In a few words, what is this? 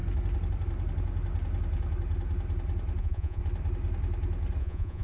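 engine starter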